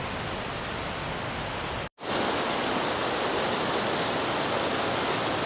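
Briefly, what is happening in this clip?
Steady rush of water flowing over rock in a rainforest creek at a waterfall.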